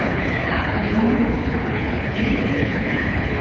Soundscapes > Indoors
Intern walla Dutch Hoog Catharijne station hall announcer 2026-01 HZA
iPhone 6 stereo recording of walla of lots of people talking Dutch in a wide hall at Utrecht Central Station (Hoog Catharijne). Some suitcases.
ambience, announcer, chatter, Dutch, speech, station, talking, voices, walla